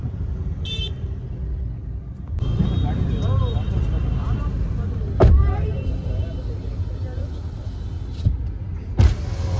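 Low, steady vehicle rumble of busy street traffic heard from inside a car, with faint, muffled voices. A single sharp knock about halfway through is the loudest sound.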